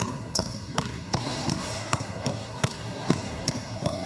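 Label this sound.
basketball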